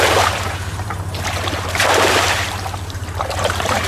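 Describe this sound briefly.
Muddy water being bailed out of a shallow pool with a plastic bucket.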